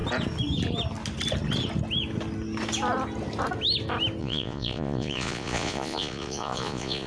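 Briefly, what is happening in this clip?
Poultry feeding together, with ducklings and chicks peeping in runs of short, high, arched peeps among hens clucking, and scattered sharp clicks and scuffles.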